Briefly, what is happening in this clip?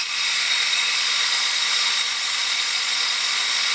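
Ryobi benchtop belt sander running steadily while dogwood bandsaw-box pieces are sanded against the belt.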